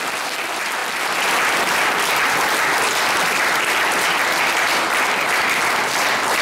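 Audience applauding, a dense patter of many hands clapping that grows louder a little under one and a half seconds in and then holds steady.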